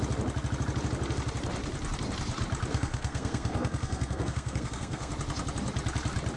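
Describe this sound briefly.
Royal Enfield Bullet's single-cylinder engine running under way on a gravel and sand track, with a steady, rapid, even thump.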